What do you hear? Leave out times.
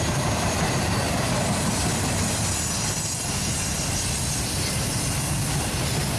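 Double-stack intermodal well cars rolling past at speed: a steady rumble of steel wheels on rail.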